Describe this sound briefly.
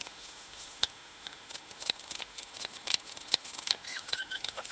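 Utility knife blade sawing through a polystyrene foam ice box lid: continual scraping and squeaking of the blade in the foam.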